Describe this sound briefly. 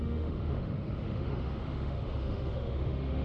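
Linhai 500 Promax ATV's single-cylinder engine running steadily under way, its pitch shifting a little as the throttle changes, with a steady rush of noise over it.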